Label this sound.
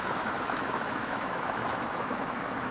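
stream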